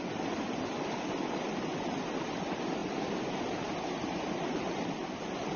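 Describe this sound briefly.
Steady rush of flowing stream water: an even, unbroken noise.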